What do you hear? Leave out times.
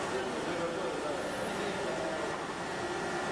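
Indistinct chatter of several voices over a steady hum with a few constant tones.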